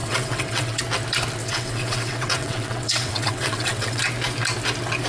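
Soft, irregular clicks of chewing and mouth noises, several a second, over a steady low hum.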